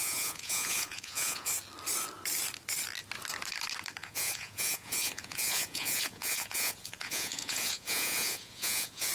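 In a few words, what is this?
spray paint can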